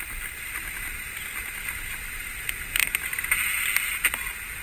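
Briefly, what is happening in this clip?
SM30 diesel shunting locomotive's engine running at a steady speed.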